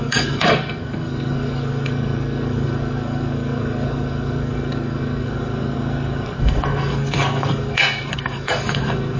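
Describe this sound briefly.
Kitchen cooking clatter: pans, utensils and a knife knocking and clinking on the stove and counter now and then, over a steady mechanical hum.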